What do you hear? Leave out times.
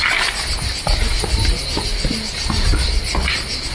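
A steady high-pitched insect chorus in the background, with irregular light knocks and taps over it.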